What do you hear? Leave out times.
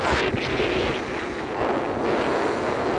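Wind buffeting the microphone of a downhill skier.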